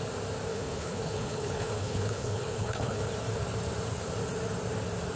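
Honeybees buzzing in a faint, steady hum around an opened swarm-trap colony as its frames are handled, with a constant high-pitched whine in the background. One sharp click sounds about halfway through.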